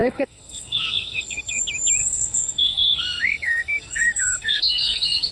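Birds singing and chirping: a quick run of repeated short chirps, a thin high whistle held for about a second, then varied warbling calls that grow busier near the end.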